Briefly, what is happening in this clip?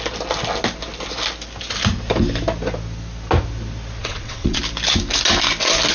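A plastic trading-card pack wrapper crinkling as it is torn open and unwrapped by hand, with light taps and clicks of cards being handled.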